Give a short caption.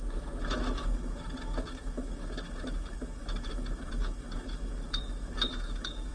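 A moving bicycle heard from a bike-mounted camera: a steady low rumble of wind and road, with constant light rattling and clinking from the bike and the mount. Sharper knocks come over bumps several times.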